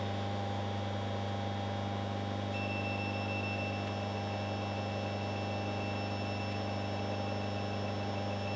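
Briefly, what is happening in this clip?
Steady electrical hum of an old rotary phase converter's transformer and idler motor running on single-phase mains. Three stretches of a high, steady beep from a Fluke two-pole voltage tester come in while its probes are held on the three-phase outputs.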